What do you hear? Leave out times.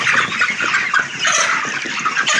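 A large flock of white chickens clucking and calling over one another without a break, with louder single squawks standing out now and then.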